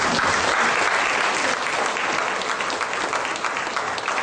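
An audience applauding, loudest in the first couple of seconds and thinning toward the end.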